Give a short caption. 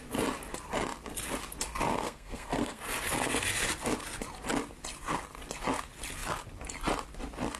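Close-up crunching and chewing of mouthfuls of shaved ice, heard close on a clip-on microphone.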